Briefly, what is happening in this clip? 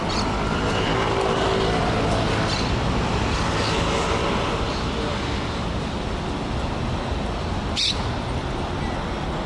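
City street traffic at a crossing: cars and a scooter passing.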